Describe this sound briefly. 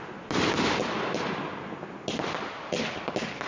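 Fireworks display.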